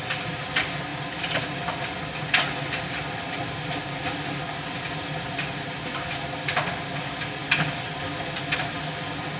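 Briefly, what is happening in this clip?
Miele PT 5136 tumble dryer running a drying cycle: a steady motor-and-drum hum with irregular light clicks.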